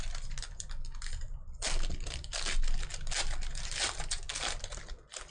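A sealed black plastic pack wrapper being torn open and crinkled by hand. There is a continuous crackle, with louder sharp rips about every half second from about two seconds in, dying away near the end.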